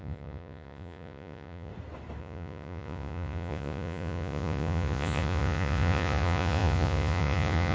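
Diesel express train approaching and passing close by, its low engine rumble growing steadily louder, with wheels clicking over the rail joints about halfway through.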